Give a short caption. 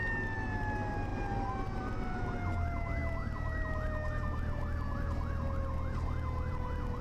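Fire engine sirens wailing on a run, sweeping slowly up and down in long overlapping rises and falls.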